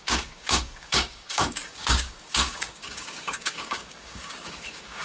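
A bushcraft knife knocking sharply into dry wood, eight hard strikes at about two a second, then only a few faint ticks.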